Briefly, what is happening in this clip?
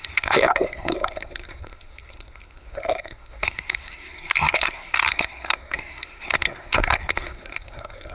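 Water sloshing and gurgling around a GoPro camera as it moves at the surface and under water, with frequent sharp clicks and knocks on and off throughout.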